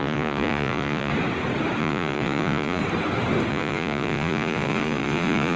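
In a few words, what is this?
surf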